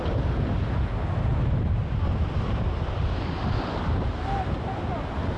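Water rushing and spraying along the hull of a JPK 1080 racing sailboat sailing fast under spinnaker, with heavy wind buffeting the microphone.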